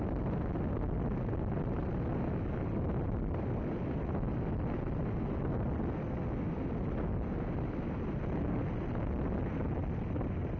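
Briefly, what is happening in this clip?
A Yamaha motorcycle riding steadily along a road: a loud, unbroken rush of wind on the microphone, with the bike's engine and road noise underneath.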